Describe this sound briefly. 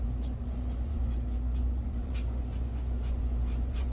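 Paintbrush working paint across a stretched canvas: faint, brief swishes several times over, over a steady low hum.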